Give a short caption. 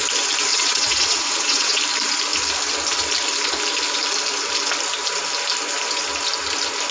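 Sliced onions frying in melted butter in a pressure cooker pot.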